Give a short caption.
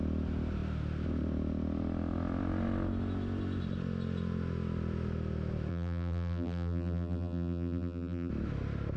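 2022 KTM RC 390's single-cylinder engine under way, heard from the rider's seat. Its pitch climbs and drops back again and again as the throttle is opened and closed.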